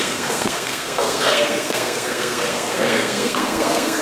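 Background chatter of several people talking indistinctly, with footsteps and a couple of sharp knocks.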